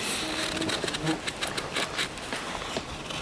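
Knife blade shaving thin curls off a wooden stick to make a feather stick: a quick series of short, quiet scraping strokes.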